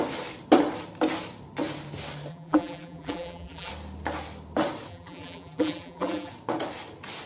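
Wooden spatula scraping and knocking against a nonstick frying pan about twice a second, stirring dried red chillies and whole spice seeds as they roast in a little oil.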